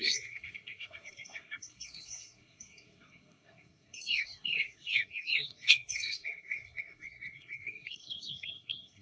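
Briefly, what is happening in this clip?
Male green leafbird (cucak ijo) singing: phrases of rapid, high chirps and trills broken by short pauses.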